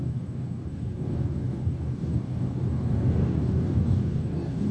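Steady low droning hum of machinery inside a deep-sea submersible, heard in the cabin as its manipulator arm works. A few held tones join the hum near the end.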